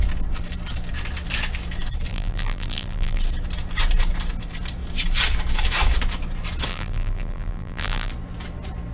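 Foil wrapper of a Panini Prizm trading-card pack crinkling and tearing as it is ripped open and the cards are slid out. The crackling comes in irregular bursts, loudest about halfway through and again near the end.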